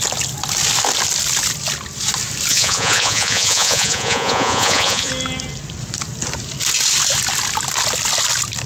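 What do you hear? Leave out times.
A dry, gritty lump of grey mud crumbled by hand, its grit and powder pouring and splashing into a basin of water in repeated gritty swells.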